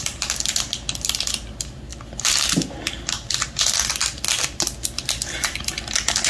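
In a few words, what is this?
foil wrapper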